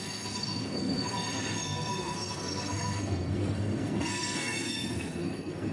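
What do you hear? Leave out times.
Freight train cars rolling past, steel wheels squealing in thin high tones that come and go over a steady rumble, with occasional clanks.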